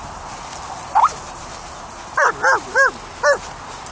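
Dog playing chase: a short rising whine about a second in, then four sharp barks in quick succession a little past halfway.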